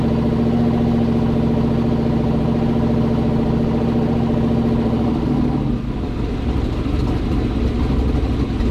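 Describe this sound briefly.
Turbocharged LM7 5.3-litre V8 in a Chevy S-10 pickup, heard from inside the cab while driving on a freshly swapped turbo.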